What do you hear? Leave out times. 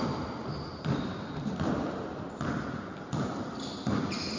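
Indoor basketball game in a hall: the ball bouncing on the court and sneakers squeaking in many short, high-pitched chirps, echoing around the gym.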